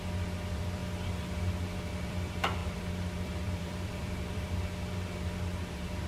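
Steady low hum of a running kitchen appliance, with one sharp click about two and a half seconds in.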